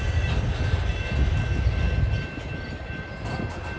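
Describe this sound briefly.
Covered hopper cars of a Norfolk Southern mixed freight train rolling past, their wheels rumbling on the rails, with a steady high-pitched ringing tone throughout.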